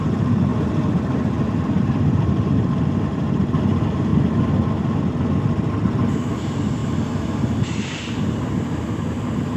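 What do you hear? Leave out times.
GEU-40 diesel-electric locomotive idling at a standstill, a steady low engine rumble.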